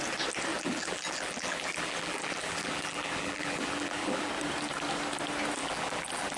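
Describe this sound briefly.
Scottish Fold kittens chewing and lapping at chunks of salmon on a plate: a quick, irregular run of small wet clicks and smacks.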